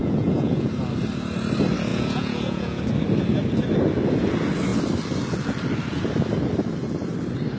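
Steady low rumble of wind buffeting the phone's microphone, mixed with road traffic running by.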